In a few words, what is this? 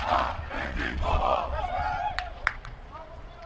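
team clapping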